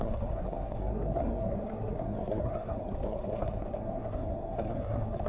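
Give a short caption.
Volvo 8900LE three-axle bus driving, a steady engine and road drone with occasional knocks and rattles.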